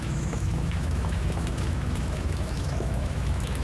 Kampung Lubok Buaya, Langkawi, Kedah, Malaysia - drone log 24/02/2013
Pantai Cenang, Langkawi, rain under big tree, ocean waves, distant traffic drone
(zoom h2, binaural)